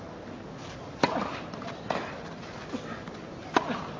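Tennis ball struck by rackets and bouncing on the court during a rally: four sharp pops a little under a second apart, the first and last the loudest.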